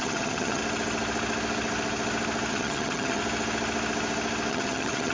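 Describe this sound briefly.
Test engine idling steadily at about 900 rpm on conventional throttle-butterfly control, with an even, unchanging note.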